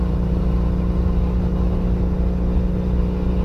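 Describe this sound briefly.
2012 Triumph Bonneville SE's 865 cc parallel-twin engine running through a British Customs Predator aftermarket exhaust, close-miked, at a steady cruise with a deep rumble.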